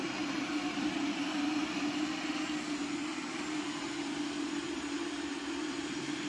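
Electric blender motor running steadily at full speed, a constant whirring hum as it purées fruit with water into a smoothie.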